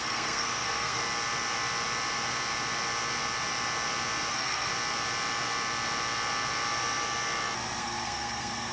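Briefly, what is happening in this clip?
Outdoor condensing unit of a Sanyo mini split air conditioner running: a steady machine hum with high whining tones.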